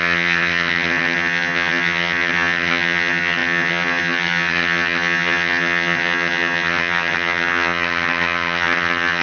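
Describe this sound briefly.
Super Hakucho limited express electric train running at speed through the Seikan Tunnel, a steady rumble and hiss of wheels on rail closed in by the tunnel walls.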